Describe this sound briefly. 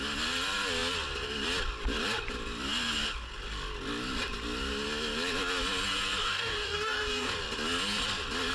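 1997 Honda CR250's single-cylinder two-stroke engine revving up and down as the dirt bike is ridden over a rough trail, with clattering and a few sharp knocks.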